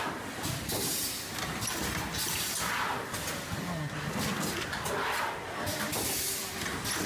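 JP-500D blister card packing machine running: steady mechanical clatter broken every few seconds by short sharp hisses of air from its pneumatic cylinders.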